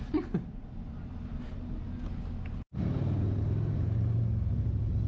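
Motorcycle engine running with a steady low rumble. The sound drops out for an instant about two and a half seconds in and comes back louder.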